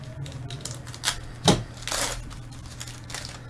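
Trading-card pack wrapper being torn open and crinkled: a few short rustles, a sharp knock about one and a half seconds in, then a longer crinkle as the cards come out.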